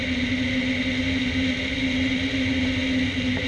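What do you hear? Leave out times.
Steady rush of airflow over a hang glider's wing-mounted camera in flight.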